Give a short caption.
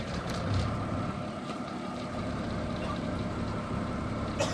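Nippon Sharyo DH408 pile driver's engine idling steadily.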